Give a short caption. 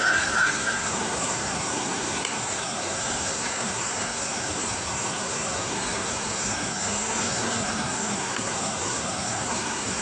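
Insects buzzing steadily at a high pitch.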